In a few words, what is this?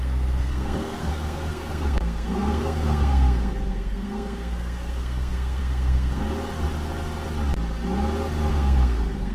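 car engine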